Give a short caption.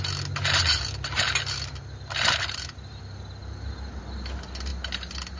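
Craftsman 25cc mini cultivator being pull-started: four rounds of quick starter-rope pulls, each a short rasping whir with clicks, and the engine does not catch.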